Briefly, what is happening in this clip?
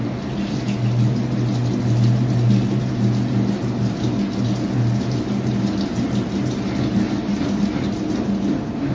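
Front-loading washing machine running, with its drum turning and water and laundry sloshing over a low motor hum.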